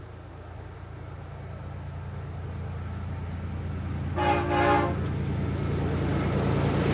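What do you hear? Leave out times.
Freight train of BNSF diesel locomotives and double-stack container cars passing. The low engine sound grows steadily louder as the locomotives approach.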